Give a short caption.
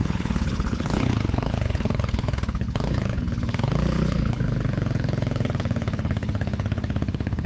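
Quad bike (ATV) engines running and revving, the engine pitch rising and falling several times.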